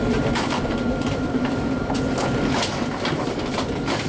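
A tram running slowly along its rails, heard from inside the driver's cab: a steady low rumble with a thin steady high whine over it, and irregular sharp clicks and knocks several times a second.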